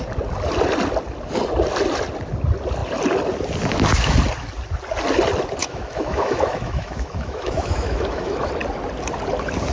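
Swift, shallow river current rushing steadily, with a gusty rumble of wind on the microphone. A couple of sharp clicks stand out, about three and a half and five and a half seconds in.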